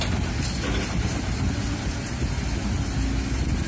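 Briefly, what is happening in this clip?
Kobelco crawler excavator's diesel engine running steadily as the machine works its boom and bucket in loose soil, with wind rumbling on the microphone.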